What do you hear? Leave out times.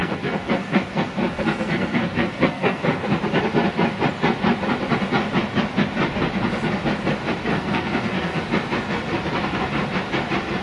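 Steam locomotive working, out of sight.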